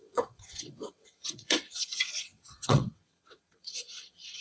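Clicks and knocks of hands and channel-lock pliers working a stuck hose loose on an engine's intake, with some rustling. A sharp knock comes a little under two seconds in, and the loudest thump about three seconds in.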